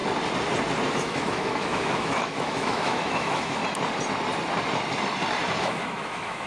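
Passenger train coaches passing close by at speed, the wheels clacking over the rail joints under a steady rush of noise. The sound eases off about six seconds in as the last coach goes past.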